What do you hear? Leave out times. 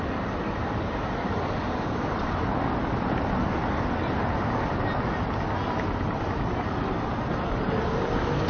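City street ambience: a steady wash of traffic noise with indistinct voices of people around.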